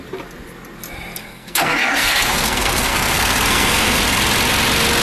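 A few light clicks at the controls, then the Allis-Chalmers One-Seventy's four-cylinder gasoline engine catches abruptly about two seconds in and runs on steadily through a replacement Camaro exhaust. The owner hears it as firing on only three cylinders, a miss on cylinder 2 or 3, with fuel starvation suspected.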